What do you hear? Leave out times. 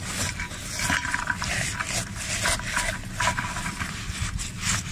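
Hands rubbing seasoning into the skin and cavity of a raw, plucked guinea fowl: irregular wet slapping and gritty scraping as the bird is worked and turned.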